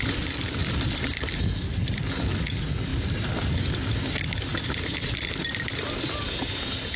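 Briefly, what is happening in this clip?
Mountain bike ridden fast down dirt singletrack: steady rumble of tyres over the trail, with continual metallic rattling and jingling from the bike.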